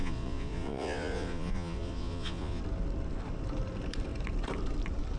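Electric-assist bicycle being ridden: low rumble of tyres and wind on the microphone, a faint steady hum, and scattered sharp clicks and ticks.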